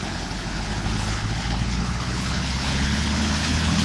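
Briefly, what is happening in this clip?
Isuzu D-Max 3.0 Ddi four-cylinder turbodiesel pulling hard in four-wheel drive up a muddy slope, with a broad hiss of tyres churning through wet grass and mud.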